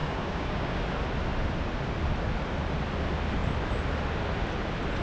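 Wind blowing across the microphone outdoors, a steady, even noise heaviest in the low end.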